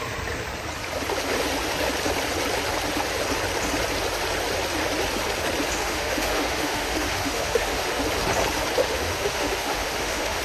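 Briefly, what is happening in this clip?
Shallow creek water running steadily over rocks, a constant rushing babble.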